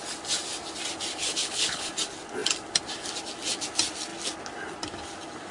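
Tableware being handled at a meal: a run of short rubbing and scraping noises, with a few sharp clicks of hard items knocking together.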